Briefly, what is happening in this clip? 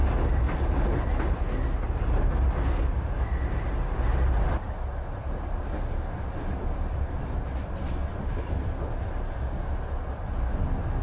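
Passenger sleeping car of a moving train, heard from inside the carriage: a steady low rumble of wheels on rails.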